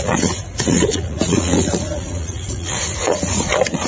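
A wooden spatula stirring and scraping dry rice vermicelli as it fries in oil in a metal pot: irregular scrapes and knocks, several times, over a steady high sizzling hiss.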